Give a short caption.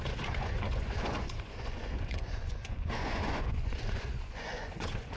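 Mountain bike ridden fast down a rough dirt trail, heard from a camera mounted on the bike or rider. A steady low rumble of tyres and wind runs under frequent uneven clatter and knocks from the bike bouncing over roots and rocks.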